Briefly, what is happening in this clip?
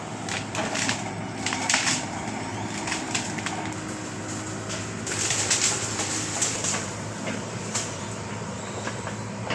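Backhoe loader's diesel engine running steadily while the machine works through thick brush. Over it, branches and undergrowth crack and snap over and over, in irregular bursts.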